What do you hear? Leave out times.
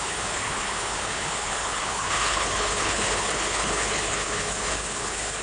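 Sawmill vertical band saw running and cutting a log: a steady machine drone with a low hum. Its tone shifts abruptly several times, and the low hum drops out and returns.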